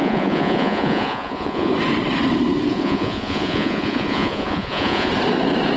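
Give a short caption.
Edges scraping and carving on firm groomed snow during a downhill run, with wind buffeting the microphone.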